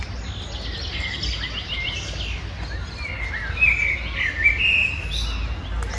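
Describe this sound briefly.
Birds chirping and singing in many short, overlapping phrases, with a steady low rumble underneath.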